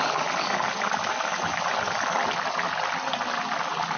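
Chicken leg pieces in tomato gravy bubbling in a kadai on the boil, a steady bubbling with many small pops.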